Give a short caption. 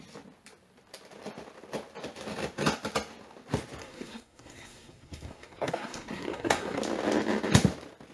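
Packing tape being cut and peeled off a cardboard box: irregular crackling and tearing.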